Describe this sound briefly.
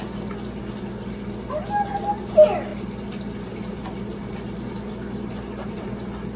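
Steady room hiss with a constant low hum, under faint handling noises as a cardboard gift box is opened and a cloth dust bag is lifted out.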